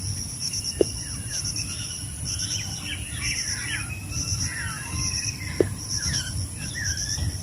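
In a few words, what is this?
cow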